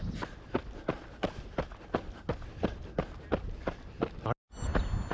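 A runner's footfalls on a paved path at a steady marathon-pace stride, about three steps a second, over a low wind rumble on the microphone. The sound cuts out for an instant about three-quarters of the way through.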